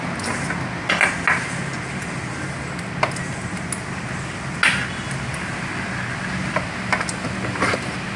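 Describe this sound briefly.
Cable connectors and a small plastic video adapter clicking and knocking as they are picked up and handled: a dozen or so sharp, irregular clicks, a few in quick succession, over a steady background hum.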